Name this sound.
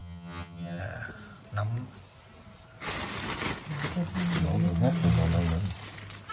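voice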